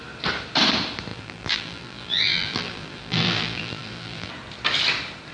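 Irregular short scuffs and knocks, about five of them, most likely footsteps on a tiled floor as the camera holder walks through the room. A couple of brief high chirps sound in the middle.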